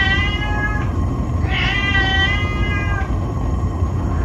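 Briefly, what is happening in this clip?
Domestic cat meowing over and over.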